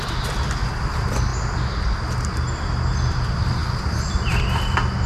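Woodland ambience: steady high insect chirring over a low rumble, with one short whistled bird call about four and a half seconds in.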